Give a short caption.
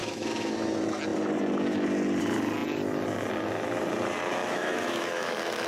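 Classic racing motorcycles' engines running hard as the bikes pass one after another, the engine pitch rising and falling several times.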